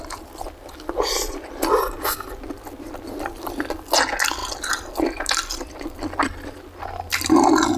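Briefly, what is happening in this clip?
A person eating close to the microphone: quiet chewing with frequent short mouth smacks and clicks.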